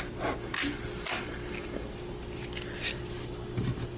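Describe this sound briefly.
Handling of a 3D-printed plastic puzzle and a super glue tube.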